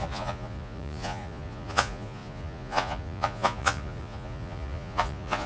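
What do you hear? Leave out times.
Glass marbles clicking and clacking against each other and the track of a marble run.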